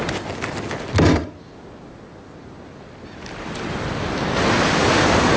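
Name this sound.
sound effects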